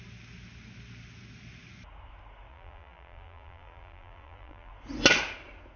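A driver striking a teed golf ball on a full swing: one sharp, loud hit a little over five seconds in, with a brief swish of the club just before it.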